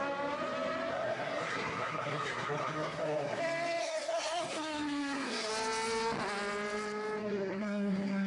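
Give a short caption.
Súper TC2000 racing touring cars lapping a circuit, their engines revving up and dropping back through gear changes as they brake and accelerate through the corners. Several cars pass in turn.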